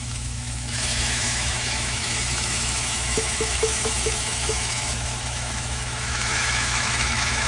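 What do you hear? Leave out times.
Diced onion, garlic and bell pepper sizzling in olive oil in a frying pan, stirred with a wooden spoon that clicks against the pan now and then.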